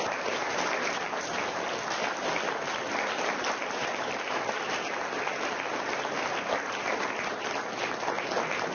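Audience applauding steadily: many hands clapping together in a room.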